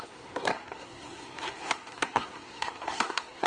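Eyeshadow palettes clicking and knocking against one another and the drawer as they are handled and rearranged, a dozen or so irregular sharp clacks.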